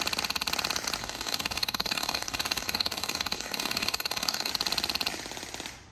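Custom HPA-powered airsoft M1919 replica with a Wolverine Inferno engine firing full-auto: a long, rapid, even string of sharp pneumatic shots that stops abruptly about a second before the end.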